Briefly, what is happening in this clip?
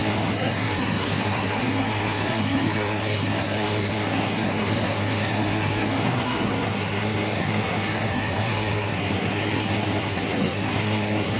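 Heavy diesel engine of a loaded logging vehicle running steadily as it travels, a constant low drone with a rough noisy spread above it.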